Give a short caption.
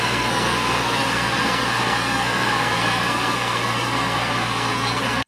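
Tractor engine running steadily with a low hum as its cage wheels churn through a flooded paddy field.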